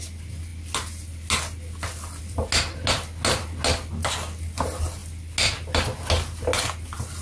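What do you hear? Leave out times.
A hand mixing and kneading sticky yogurt-and-flour dough in a glass bowl.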